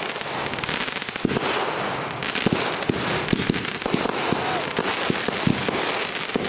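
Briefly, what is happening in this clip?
Aerial fireworks going off in a dense barrage: many bangs in quick succession over a continuous crackle.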